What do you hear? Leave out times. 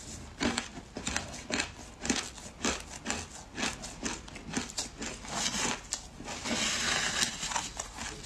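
Shaved ice crunching as it is chewed and as a metal spoon scrapes and digs through it in a tray.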